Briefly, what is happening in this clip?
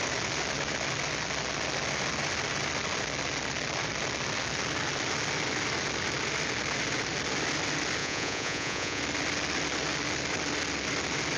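Steady, loud drone of a North American T-28C Trojan's nine-cylinder Wright R-1820 radial engine and propeller, heard from inside the cockpit in flight on a landing approach.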